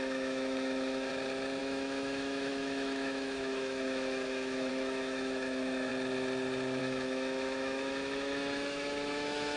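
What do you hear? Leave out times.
RC model airplane's motor and propeller in flight, a steady droning hum.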